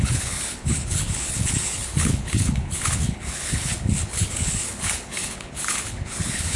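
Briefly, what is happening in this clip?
LEGO Mindstorms EV3 MindCub3r robot solving a Rubik's cube: its motors whir and its plastic tilt arm and turntable clatter as they flip and twist the cube, giving an irregular run of many quick clicks and knocks.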